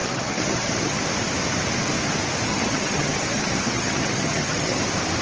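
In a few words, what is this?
waterfall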